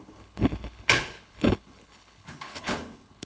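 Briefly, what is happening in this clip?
Kitchen cabinet doors being opened and shut.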